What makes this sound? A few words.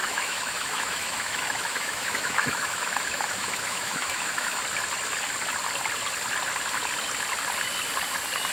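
running water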